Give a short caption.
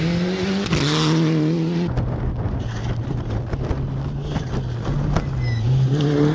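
Car engines running and accelerating, their pitch rising several times.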